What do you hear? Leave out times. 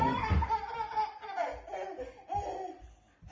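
A toddler laughing and squealing in bursts, over low thumps of small feet on a wooden floor.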